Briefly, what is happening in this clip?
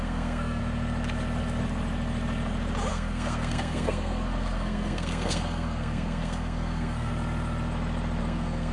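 Mahindra tractor's diesel engine running steadily while it loads sawmill slabs with its forks.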